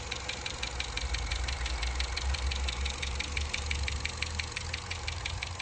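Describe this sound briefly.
2011 Chevy Cruze LTZ's 1.4-litre turbocharged four-cylinder running at idle with a fast, even ticking from the top of the engine, under the valve cover.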